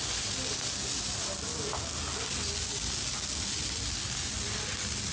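Whole tilapia sizzling steadily on a charcoal grill in hinged wire grill baskets, juices and fat hissing on the hot coals, with a few small crackles.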